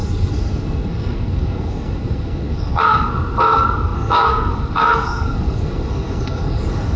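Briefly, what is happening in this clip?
Common raven calling: two series of four short calls.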